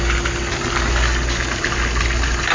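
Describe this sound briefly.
A microwave oven with an iPhone 6 burning inside it: a steady hiss with faint crackling over a low steady hum.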